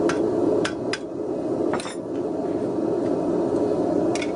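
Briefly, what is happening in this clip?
Hammer striking the steel coil of a forged snail striker clamped in a bench vise: a few scattered blows.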